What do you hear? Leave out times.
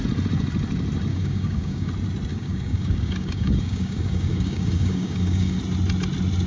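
Single-cylinder diesel engine of a Kubota ZT155 Plus two-wheel walking tractor, running steadily while it pulls a trailer loaded with rice sacks.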